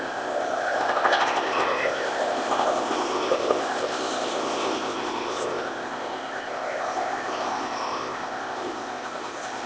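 Union Pacific double-stack intermodal freight train's well cars rolling past at speed: a steady rumble and clatter of steel wheels on rail, a little louder from about half a second in.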